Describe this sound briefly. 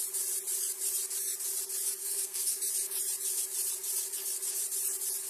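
Airbrush spraying paint: a steady airy hiss that starts suddenly and runs without a break, over a steady hum.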